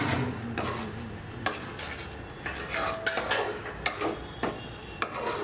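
Metal kitchen utensils, tongs and a ladle, clattering and clinking against an aluminium cooking pot in a run of irregular sharp knocks.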